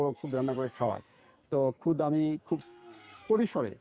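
People's voices calling out in short bursts, with pauses between them.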